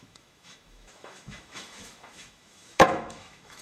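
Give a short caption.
Wooden skateboard deck being put down on a table.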